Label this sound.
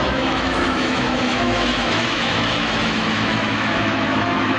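propeller aircraft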